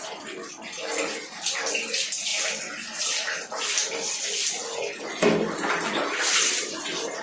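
Water poured from a plastic mug over a wet golden retriever's back, splashing through its coat and onto the tiled floor in repeated pours.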